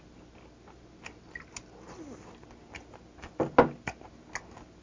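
Close-miked chewing of grilled gizzard shad, with small crunches and wet mouth clicks. A louder knock comes about three and a half seconds in.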